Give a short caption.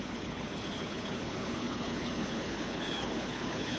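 The catamaran's two engines running in gear at low speed, a steady even hum under a wash of noise.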